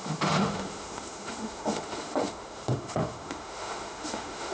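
Kitchen handling noises as a baked panettone in its mould is taken out of the oven and set down: a short scrape about half a second in, then a few light knocks.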